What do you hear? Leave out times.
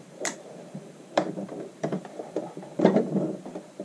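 Cotton fabric being handled and slid into place under a sewing machine's presser foot: soft rustling with irregular small clicks and taps.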